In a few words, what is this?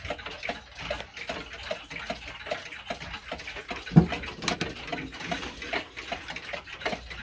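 clock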